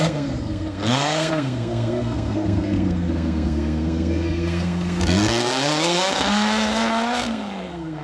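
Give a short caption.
Small homemade tractor's engine revving up and down again and again as it is driven through mud.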